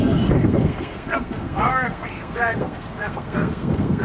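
Wind buffeting the microphone as a low rumble, loudest in the first second, over faint, broken speech from a distance, heavily boosted in volume.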